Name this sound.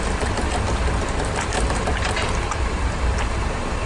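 water bottle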